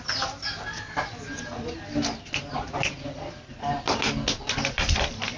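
Irregular sharp clicks and taps, scattered through, loudest in a quick cluster about four seconds in.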